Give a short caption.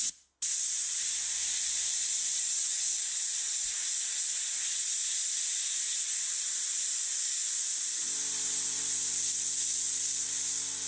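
DIY compressed-air soda blaster spraying baking soda onto a motorcycle engine.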